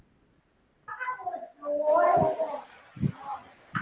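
A domestic cat meowing twice: a short call about a second in, then a longer one.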